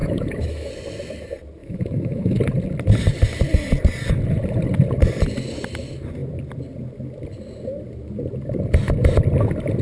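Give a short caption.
Scuba diver breathing through a regulator, heard underwater.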